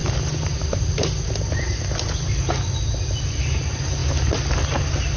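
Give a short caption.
Forest ambience: a steady high insect drone over a low rumble.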